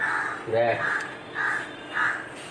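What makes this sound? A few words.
crow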